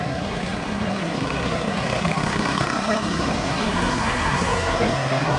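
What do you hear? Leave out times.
A procession of vintage two-stroke mopeds riding past one after another, their small engines buzzing, each rising and falling in pitch as it goes by.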